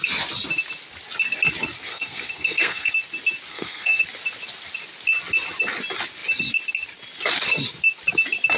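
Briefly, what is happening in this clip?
A small bell carried by a hiker, a bear bell, jingling over and over with the walking, with the knocks and scuffs of footsteps on the trail between the rings.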